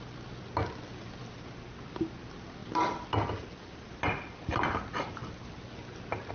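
Spatula scraping thick chocolate batter out of a stainless steel mixing bowl into a baking dish, with a series of sharp knocks and clinks as the spatula and bowl hit the bowl's side and the dish. The knocks come in a cluster from about two and a half to five and a half seconds in.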